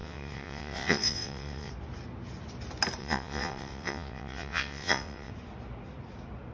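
Kitten pawing at toy balls inside a corrugated cardboard scratcher: a string of about seven light clicks and clinks with a brief high ring, a pair about a second in and a cluster between three and five seconds in.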